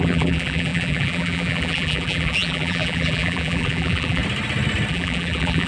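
Fishing boat's engine running with a steady, even hum, with a few light clicks about two seconds in.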